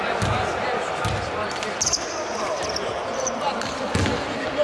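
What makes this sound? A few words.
buzzer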